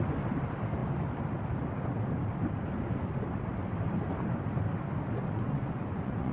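Erupting Fagradalsfjall lava vent spattering from its cone: a steady low rumbling noise with no beat or separate bangs, heaviest in the bass.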